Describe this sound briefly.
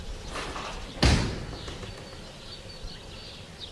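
Pink wicker basket knocked and creaking as a kitten clambers into it.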